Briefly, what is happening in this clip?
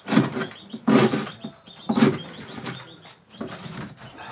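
Pigeons cooing over and over, with frequent sharp flutters of wings and knocks as birds are handled and moved into a cardboard box.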